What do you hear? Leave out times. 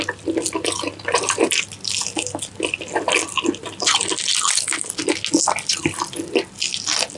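Close-up eating sounds: wet chewing and mouth smacks of saucy chicken stewed in coconut milk with rice, in many short, irregular clicks. A faint steady low hum runs underneath.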